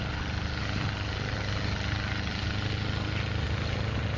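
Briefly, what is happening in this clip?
Side-by-side UTV engine running as it drives through snow.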